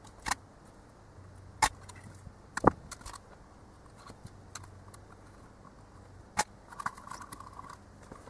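Hands handling wires and plastic cable ties inside a plastic enclosure: four sharp clicks, the third the loudest, with soft rustling of the wires in between.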